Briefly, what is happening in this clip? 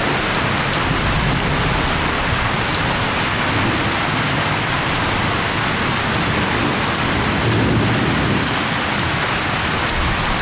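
Storm wind and rain as a steady loud hiss.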